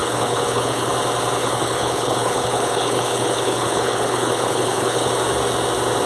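Cordless hair clipper running with a steady buzz as it is worked through short hair in a fade.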